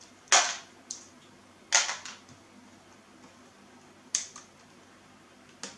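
Round typewriter-style keycaps of an Azio Retro Classic mechanical keyboard being pulled off their switches one by one: four sharp plastic snaps every second or two, the first and third each followed by a lighter click.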